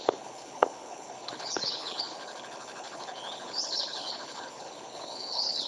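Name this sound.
bird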